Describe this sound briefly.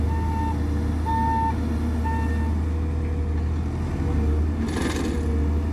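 Diesel engines of a Hidromek backhoe loader and a Dynapac road roller running with a steady heavy drone.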